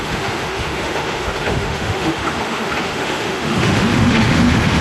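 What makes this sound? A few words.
rain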